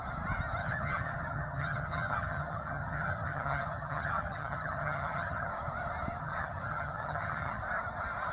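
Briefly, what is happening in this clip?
Dense, continuous chorus of a large flock of snow geese honking and calling together.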